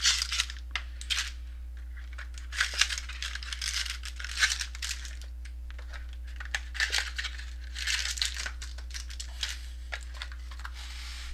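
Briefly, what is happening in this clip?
Foil card packs and their box being handled and torn open: repeated crinkling, tearing and rustling with small clicks and taps, over a steady low electrical hum.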